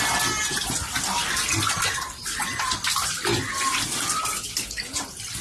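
Piglets scuffling and feeding on a wet concrete pen floor: a busy, wet splashing and clicking of trotters and snouts, with a few brief squeaks and a low thump about three and a half seconds in.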